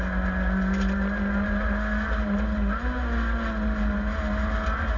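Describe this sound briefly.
Group N class N3 rally car engine at full stage pace, heard from inside the stripped, roll-caged cabin.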